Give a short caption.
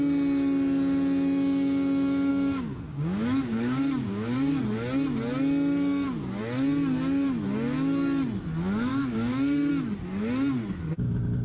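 Two-stroke mountain snowmobile engine revved up and down in quick repeated throttle bursts while riding in deep powder.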